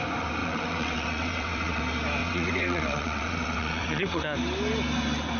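Heavy diesel engine idling steadily, a low even drone from the excavator or the dump truck. A couple of brief voice fragments cut in about halfway through.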